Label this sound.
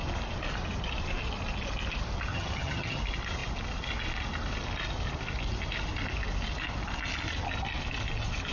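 fountain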